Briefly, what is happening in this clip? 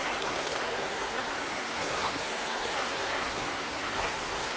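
Pool water splashing softly as a swimmer strokes through it: a steady watery wash with scattered small splashes.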